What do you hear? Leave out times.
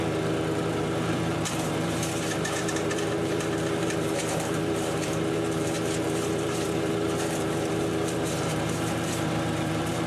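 DK2 Power OPC506 wood chipper's Kohler engine running at a steady speed while a 3/4-inch dead cedar branch is fed in and chipped.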